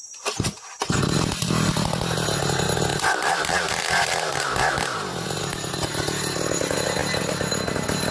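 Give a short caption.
Home-built chainsaw mill running.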